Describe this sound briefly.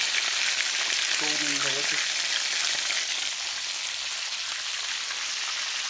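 Breaded chicken pieces shallow-frying in hot oil.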